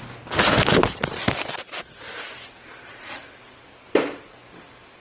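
A television's perforated back cover being handled and moved aside: a scraping rattle about half a second in with sharp knocks around one and one and a half seconds, then a single click a little after four seconds.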